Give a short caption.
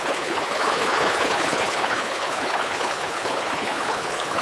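Shallow river running fast over rocks in a riffle: a steady, even rush of water.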